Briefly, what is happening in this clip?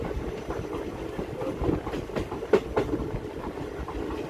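Passenger train running along the track: a steady rumble of wheels on the rails, with scattered clicks and knocks from the running gear and rail joints.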